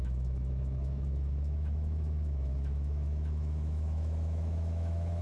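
1.3-litre car engine and exhaust running with a steady low drone under light throttle, heard from inside the cabin; the owner calls it the car's "fart" sound.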